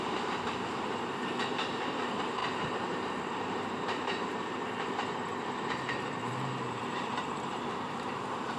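New York City Subway train running away down the line with a steady rumble. Its wheels give a handful of sharp clacks over the rail joints.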